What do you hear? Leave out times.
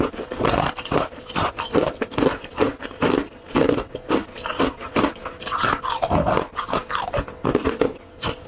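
Crushed flavoured ice crunched and chewed in the mouth, close to clip-on microphones: a rapid, continuous run of crunches.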